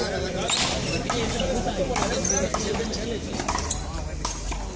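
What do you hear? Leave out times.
A frontón ball smacking off the wall and the concrete court in a series of sharp, irregular cracks.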